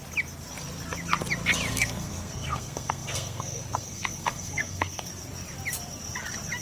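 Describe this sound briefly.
Chickens feeding at a plastic dish of pellets: many short, high peeping calls and soft clucks, with quick pecking clicks scattered through.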